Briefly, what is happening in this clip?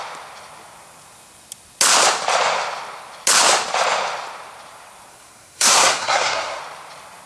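East German Makarov PM pistol firing 9x18mm Makarov rounds in slow aimed fire.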